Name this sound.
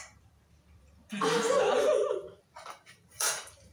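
woman's voice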